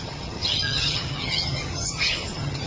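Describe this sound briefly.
Small birds chirping: short, high calls scattered through, some sliding up or down in pitch, over a faint steady low hum.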